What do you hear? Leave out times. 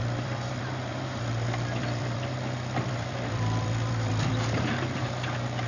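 Kobelco SK03 excavator's diesel engine running steadily at close range, its low note swelling and easing a little, with scattered sharp knocks.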